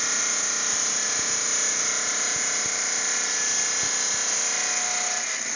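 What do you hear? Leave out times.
Granite cutting machine running, its water-cooled saw cutting a granite slab under water spray with a steady mechanical noise.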